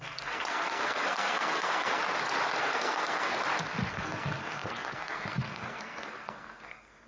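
Audience applauding in a hall, starting at once, full for a few seconds and then thinning out until it dies away just before the end. A few short low thumps come through about halfway through.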